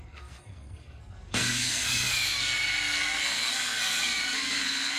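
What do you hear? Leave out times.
Corded circular saw cutting plywood, its whine sagging and recovering in pitch as the blade works through the board.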